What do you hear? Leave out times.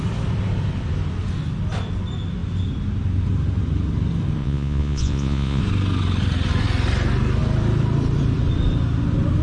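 Street traffic.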